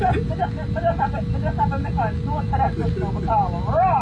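A man's voice talking over the steady low rumble of a car's cabin, with a faint steady hum underneath.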